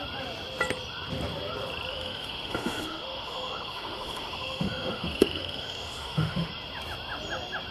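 Many small birds chirping and calling together without a break, with a buzzy trill twice. A few short knocks stand out over them.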